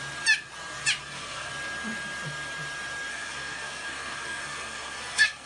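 A white Pomeranian puppy giving four short, high yips, a pair about half a second apart near the start and another pair near the end, over the steady whoosh and thin whine of a running hair dryer.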